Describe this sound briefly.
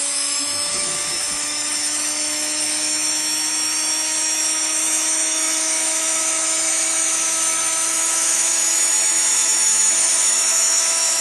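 Washing-machine brushed (universal) motor running on direct 220 V mains with no speed control, a high steady whine of several tones at full speed: a bench test showing the motor works.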